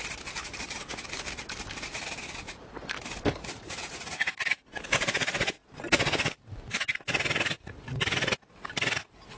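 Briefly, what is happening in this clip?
Aerosol spray can hissing as paint is sprayed: long steady sprays for the first part.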